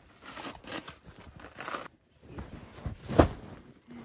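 Rustling, scraping and crunching as the tent bag is handled and people and the dog move about in the snow, with one sudden loud thud a little under three and a half seconds in.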